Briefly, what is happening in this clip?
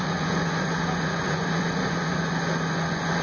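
Jet airliner engines running at taxi power, heard from inside the passenger cabin: a steady low drone over an even rushing hiss.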